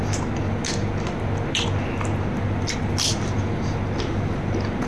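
Close-up chewing of a mouthful of raw beef koi: soft, wet mouth clicks and smacks, a handful of short ones spread through, with a faint low hum beneath.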